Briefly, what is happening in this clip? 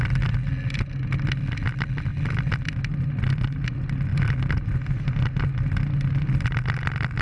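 Wind rushing over the microphone of a camera mounted on a moving road bike: a steady, loud, low rumble.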